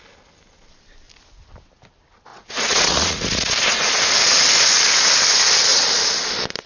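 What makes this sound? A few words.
firework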